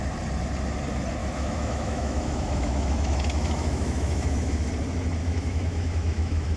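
WWII German half-track driving past close by, its engine giving a steady low rumble, with a sidecar motorcycle's engine coming up behind it. The rumble grows louder about two seconds in.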